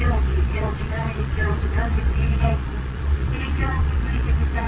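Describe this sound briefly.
Steady low rumble of an Amtrak Amfleet I coach rolling along the track, heard from inside the car.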